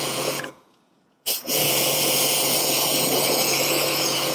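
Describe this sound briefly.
Pressure washer running and spraying water, rinsing dirt out of a car-wash pad.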